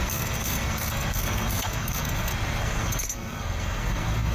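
Metallic clicking and clinking of a socket wrench on an extension as a bolt on a truck's steering box is worked loose. The clicks come irregularly, about two a second, and stop a little over three seconds in, over a steady low rumble.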